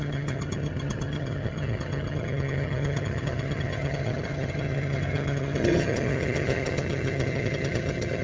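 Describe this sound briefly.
Minsk motorcycle's single-cylinder two-stroke engine running at idle.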